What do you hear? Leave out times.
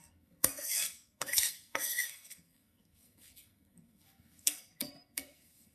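Metal spatula scraping and clinking against a steel wok as cooked greens are scraped out into a small steel bowl.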